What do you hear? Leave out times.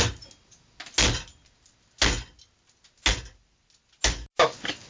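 Hatchet chopping wood.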